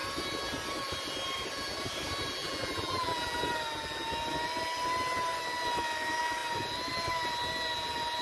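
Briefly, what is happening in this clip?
Electric rotary polisher with a foam pad whining as it buffs polishing compound on car paint.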